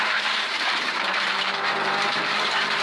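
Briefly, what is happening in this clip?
Rally car driving on a gravel road, heard from inside the cabin: a steady engine note at constant revs under a continuous crackle of gravel and small stones striking the underbody and wheel arches.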